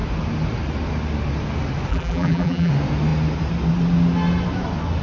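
Outdoor city ambience: a steady rush of wind and distant traffic, with faint voices and a low hum that swells for a couple of seconds midway.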